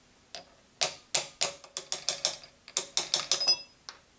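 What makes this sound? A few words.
drill press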